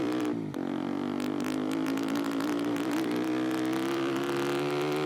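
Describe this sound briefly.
Bajaj Pulsar NS200 single-cylinder engine breathing through a replica Akrapovic slip-on silencer while riding.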